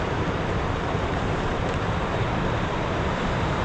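Steady hiss of rain falling with the rush of river water, one even wash of noise, and a single short click just after the start.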